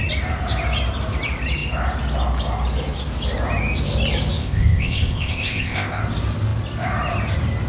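Wild birds singing: a string of short chirps and whistled glides, with a lower repeated call every second or two. A steady low background rumble runs underneath.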